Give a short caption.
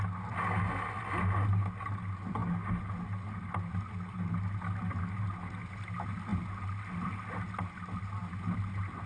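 Steady rush and slap of water along the hull of a Lightning sailboat under sail, heard through a camera mounted on its deck, with a few sharp knocks from the boat's fittings now and then.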